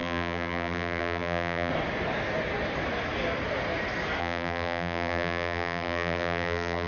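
Steady crowd chatter of many people talking at once in a large, echoing exhibition hall.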